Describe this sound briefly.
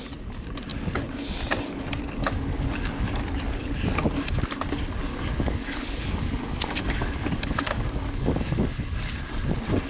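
Mountain bike ridden fast down a dirt singletrack: a steady rush of wind on the microphone and tyre rumble, broken by frequent clicks and rattles from the bike jolting over bumps.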